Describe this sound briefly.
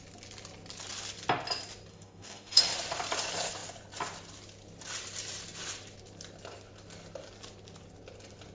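Plastic piping bags being handled on a kitchen counter: crinkling and rustling in irregular short bursts, with a few light clinks against a glass, over a faint steady low hum.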